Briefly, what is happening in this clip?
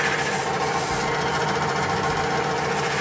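Freund-Turbo Y60 OB bead mill running on its belt drive.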